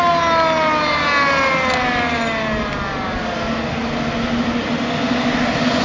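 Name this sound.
fire truck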